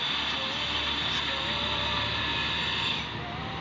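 Small step-through motorcycle engine running close by, steady, its higher rattle falling away about three seconds in.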